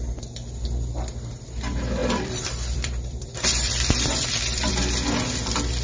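French toast sizzling in a nonstick frying pan, with a slotted plastic spatula scraping and knocking against the pan as the slices are turned. The sizzle jumps louder about three and a half seconds in, as the flipped sides meet the hot pan.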